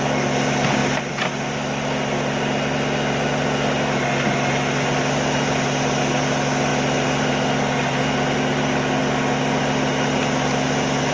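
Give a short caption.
Kubota compact tractor's diesel engine running steadily while its backhoe works.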